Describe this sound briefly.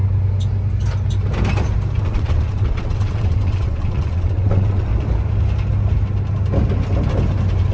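An airport apron bus's engine and road noise heard from inside the cabin as it drives: a steady low drone.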